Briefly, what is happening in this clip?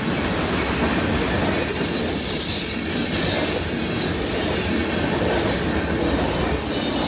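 Freight train of tank cars rolling past close by: a steady rumble of steel wheels on rail, with clicking at the rail joints and high wheel squeal coming and going.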